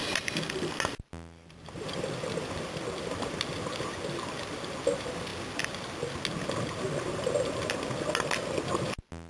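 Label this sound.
scuba bubbles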